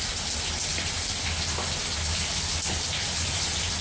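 Rain shower falling steadily, with individual drops tapping close by and one sharper tap about three seconds in.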